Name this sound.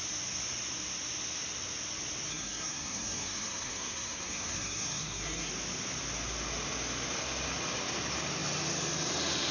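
truck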